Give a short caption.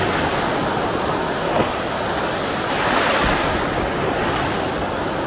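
Sea waves washing onto a beach.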